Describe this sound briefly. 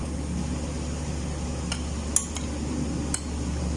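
A metal spoon tossing a chopped salad with boiled eggs in a bowl.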